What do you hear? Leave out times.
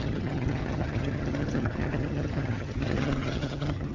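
Mountain bike rolling fast down a rocky, gravelly trail: tyres crunching and rattling over loose stones with the bike clattering on every bump, under steady wind buffeting the microphone.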